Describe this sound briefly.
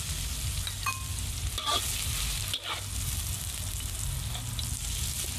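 Stir-frying in a metal wok: hot oil sizzling steadily while a metal spatula scrapes and clicks against the pan.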